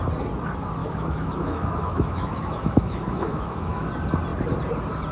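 A large flock of chickens clucking and calling together in a steady murmur, with two short sharp taps around the middle.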